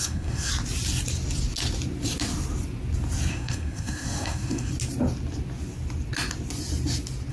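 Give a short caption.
Origami paper crinkling and crackling as it is folded and creased by hand: scattered, irregular sharp paper clicks over a faint low hum.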